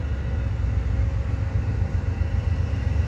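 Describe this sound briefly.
Amtrak Superliner double-deck passenger cars rolling past, with a steady low wheel-on-rail rumble.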